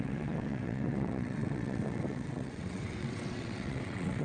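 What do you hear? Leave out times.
A vehicle's engine running steadily while driving down a city street, with road noise throughout.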